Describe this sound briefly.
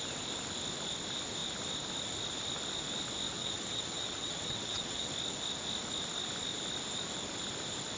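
A steady, high-pitched insect chorus trilling without a break.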